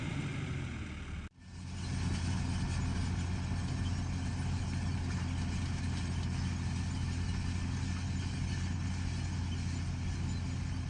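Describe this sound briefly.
John Deere 3350 tractor's six-cylinder turbo diesel engine running steadily under load while pulling a grain drill.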